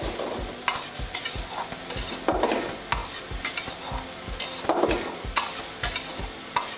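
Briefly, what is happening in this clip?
Long steel ladle stirring and scraping Maggi noodles in a black wok, with frequent clinks and scrapes of metal on metal over the steady sizzle of the simmering noodles and liquid in the pan.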